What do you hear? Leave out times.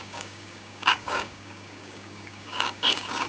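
Fingers mixing a thick gram-flour and rice-flour batter in a small bowl.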